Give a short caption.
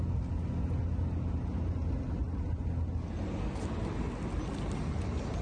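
Steady low drone of a Volkswagen truck's diesel engine and road noise heard inside the cab while driving.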